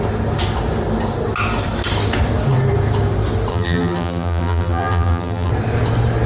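Receiver of an old Kellogg wall telephone being handled and hung on its hook: a few sharp clicks and knocks about one and a half seconds in, over a steady low hum.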